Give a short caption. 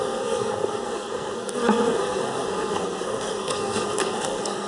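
Honey bees buzzing at a hive: a continuous hum that wavers slightly in pitch.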